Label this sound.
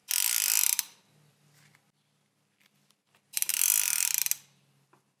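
ratchet wrench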